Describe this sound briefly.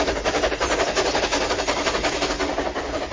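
Train cars rolling by, their wheels clicking rapidly over the rail joints. The sound fades steadily as the train moves away.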